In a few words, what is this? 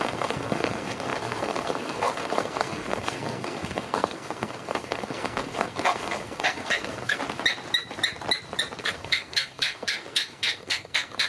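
animal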